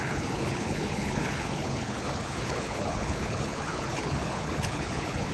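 Steady rushing of flowing water, an even hiss without breaks.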